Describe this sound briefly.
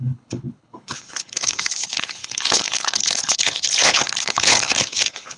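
Foil trading-card pack wrapper being torn open and crinkled.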